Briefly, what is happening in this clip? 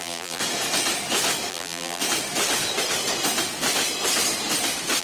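Freight trains passing close by at speed, their steel wheels clattering heavily and rapidly over rail joints.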